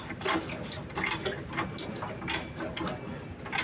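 Irregular metallic clicks and clinks of a socket ratchet wrench and other hand tools being handled, a few with a brief ring.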